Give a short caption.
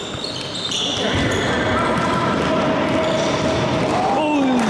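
A futsal game in an echoing sports hall: the ball bouncing and being kicked, many short shoe squeaks on the court floor, and players calling out.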